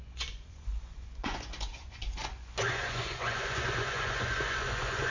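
A few light clicks and knocks, then about three seconds in a KitchenAid tilt-head stand mixer switches on and runs with a steady whir, its pitch stepping up twice as the speed is raised. It is beating flour into creamed butter and cheese.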